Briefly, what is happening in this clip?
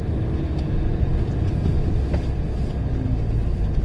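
Engine and road noise heard from inside the cab of a moving vehicle: a steady low rumble that swells and eases as it drives.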